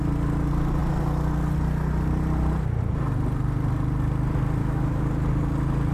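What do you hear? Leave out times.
Royal Enfield Hunter 350's single-cylinder engine running at a steady pace, mixed with road and wind noise on the moving bike.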